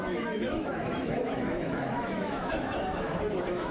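Many people talking at once: steady, overlapping, indistinct conversation of an audience mingling during a break.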